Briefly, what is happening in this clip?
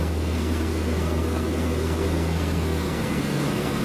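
Piper PA-38 Tomahawk's four-cylinder Lycoming engine and propeller droning steadily, heard inside the cabin, its tone stepping abruptly between levels a few times.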